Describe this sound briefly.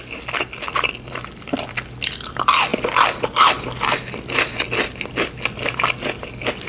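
Close-miked biting and chewing of a ketchup-dipped fried onion ring: crisp crunching bites and wet chewing.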